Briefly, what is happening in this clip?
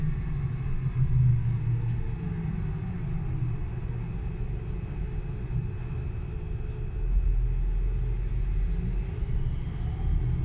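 Solaris Urbino 12 Hydrogen fuel-cell electric bus running, with a heavy low rumble and an electric drive whine that holds steady.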